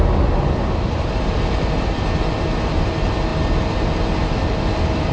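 Steady rush of airflow and engine noise on the flight deck of an Airbus A330 in flight after take-off, with a faint steady hum running through it.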